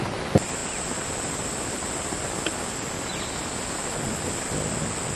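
A sharp click about half a second in, then a steady, high-pitched insect chorus that starts abruptly and holds one even pitch over quiet forest background.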